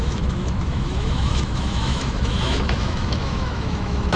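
OSET electric trials motorcycle's motor whining faintly at a distance, its pitch rising and falling with short throttle blips, over a low rumble of wind on the microphone. Near the end the sound jumps suddenly much louder.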